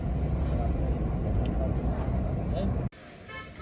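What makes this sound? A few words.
road noise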